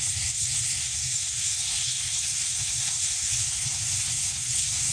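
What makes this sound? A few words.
frying fat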